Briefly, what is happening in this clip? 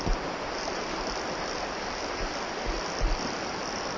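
A small woodland brook running steadily, with a few short, low thumps.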